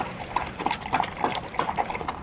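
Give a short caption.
A bear eating thick grain porridge.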